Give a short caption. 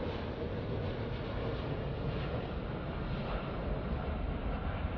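Jet engines of a US Air Force Boeing 747 (VC-25) airliner on approach: a steady rush of jet noise.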